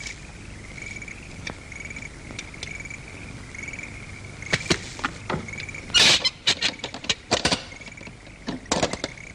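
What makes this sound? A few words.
cricket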